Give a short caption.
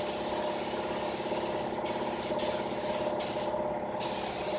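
Paint spray gun spraying clear coat: a loud airy hiss in long passes, cut off for short pauses several times as the trigger is released, over a steady hum.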